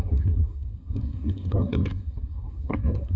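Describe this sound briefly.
Seawater splashing over a phone's microphone.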